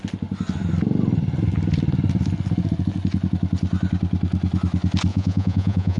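Sport motorcycle engine running close by, its exhaust pulsing evenly at about ten beats a second and growing louder as the bike rolls up and stops.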